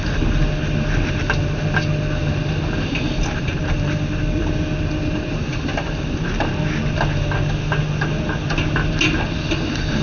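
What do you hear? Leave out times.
Komatsu 350 excavator's diesel engine and hydraulics running steadily, heard from inside the cab. Scattered light clicks run through it.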